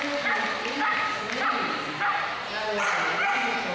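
Dogs barking and yipping, with people's voices going on throughout.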